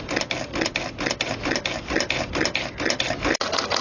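Nikon D750 DSLR's shutter and mirror firing in a rapid continuous burst, sharp clicks several times a second. About three and a half seconds in, it switches abruptly to an even faster, steady run of about six clicks a second.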